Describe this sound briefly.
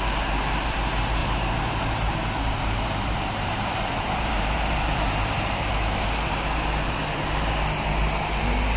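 Steady road traffic noise from cars and trucks on a busy multi-lane road, heard from above as a continuous rumbling hum.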